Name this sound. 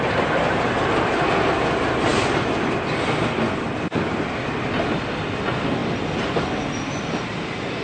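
diesel locomotive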